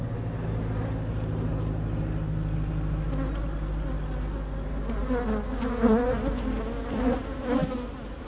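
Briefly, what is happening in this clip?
Agitated honey bees buzzing in a steady swarm hum.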